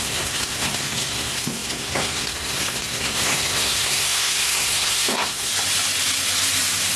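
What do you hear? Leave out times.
Potatoes, shimeji mushrooms and minced meat with ketchup sizzling in a hot frying pan while being stir-fried with chopsticks, with sharp clicks of the chopsticks against the pan.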